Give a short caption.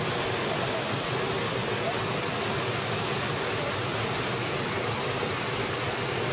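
Mountain beck tumbling over rocks into a pool: a steady, even rush of falling and running water.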